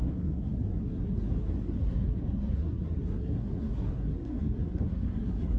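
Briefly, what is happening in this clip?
Steady low rumbling noise with no clear bird calls standing out.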